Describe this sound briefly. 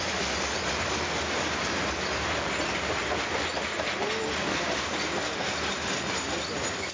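A long freight train of covered hopper cars rolls past at close range, its steel wheels running loud and steady over the rail joints with clickety-clack.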